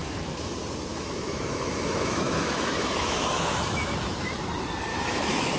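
Sea waves breaking and washing on the shore, with one wave swelling louder about five and a half seconds in.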